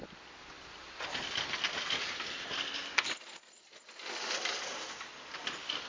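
Aluminium-framed glass sliding door rattling along its track as it is slid, with a sharp clack about two and a half seconds in; after a short lull the rattling starts again.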